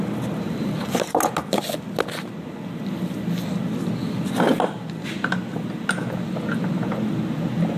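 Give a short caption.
Scattered clicks and knocks of metal being handled as a seat belt pretensioner is clamped into a bench vise and wired up. There are about a dozen, several of them sharp, over a steady low hum.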